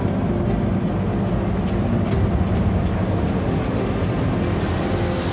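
Claas Lexion 770 tracked combine harvester running while threshing wheat: a dense, steady machine noise with a light rattle, growing brighter over the last second.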